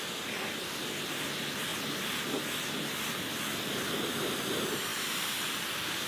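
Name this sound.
pressure washer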